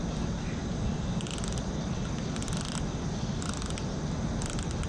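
Fishing reel clicking in four short bursts of rapid ticks, about a second apart, as the line is worked on a bite, over a steady low background rumble.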